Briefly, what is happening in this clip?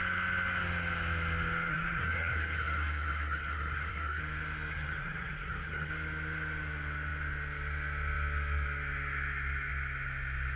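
Polaris snowmobile engine running under way through deep snow.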